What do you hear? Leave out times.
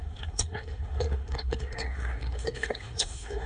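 A person chewing a mouthful of loaded fries with steak, cheese and sauce, with scattered small clicks of the mouth and plastic fork, over a faint low hum.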